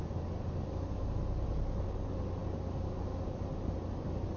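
Renault Trafic's Blue dCi 170 diesel engine running with a steady low rumble, heard inside the cabin as the van creeps along at parking speed.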